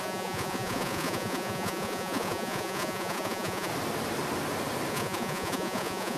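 Heavy rain falling on a translucent plastic roof overhead, a steady, dense hiss with no break.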